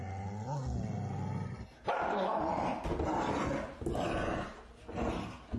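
Dog groaning: a low, drawn-out groan with a brief rise and fall in pitch, then from about two seconds in a louder, rougher run of growling groans in three or four separate breaths.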